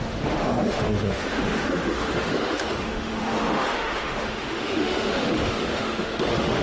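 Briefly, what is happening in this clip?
Small waves washing up and draining back on a gravel beach.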